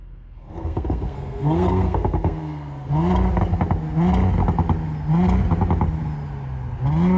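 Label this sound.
car exhaust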